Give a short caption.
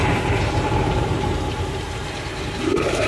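A pot of water boiling under a glass lid, bubbling steadily, with a faint steady hum underneath.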